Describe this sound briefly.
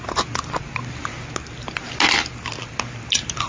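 Hardened sugar coating of tanghulu crunching as it is bitten and chewed: irregular sharp cracks.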